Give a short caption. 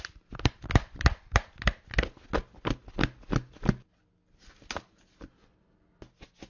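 A stiff new thick paperback being broken in by hand: paper crackling and creaking as its pages and spine are flexed open.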